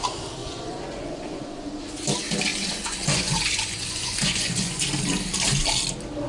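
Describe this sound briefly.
Chopped onion sizzling in hot butter and oil in a pan.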